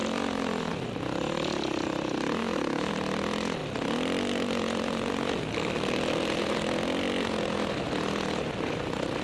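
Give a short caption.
Dirt bike engine running hard up a sand dune, its pitch rising and falling with the throttle, over a steady rush of wind on the helmet camera.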